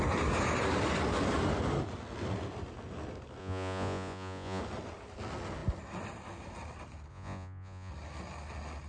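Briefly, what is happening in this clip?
Crunching and scraping of a plastic kayak hull being dragged and pushed over snow and ice, mixed with footsteps in snow.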